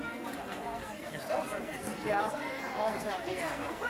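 Several people talking at once, with overlapping chatter and no single clear voice.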